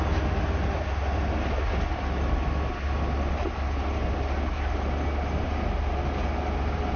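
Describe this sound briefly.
Steady low rumble of engine and road noise inside the cabin of a moving vehicle.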